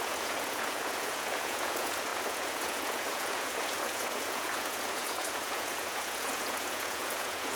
Canto da Floresta - Light rain in Serrinha do Alambari
Rain during the night in the Brazilian forest, in the small village of Serrinha do Alambari in the state of Rio de Janeiro. Recorded from the balcony of the house, during the night (around midnight for this part of the recording)
GPS: -22.392420 -44.560264
Sound Ref: BR-210831-02
Recorded during the night on 31st of August 2021